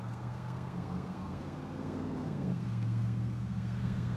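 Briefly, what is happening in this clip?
An engine running steadily, passing by.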